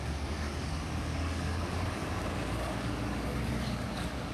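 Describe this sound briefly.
City road traffic.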